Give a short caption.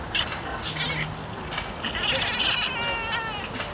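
Female cat crying out while mating.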